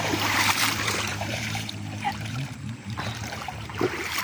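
Shallow river water sloshing and splashing around a person wading, a few splashes near the start and again near the end, over the stream's steady flow.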